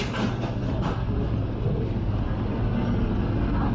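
Busy restaurant room noise: a steady low hum with a few brief clatters in the first second or so.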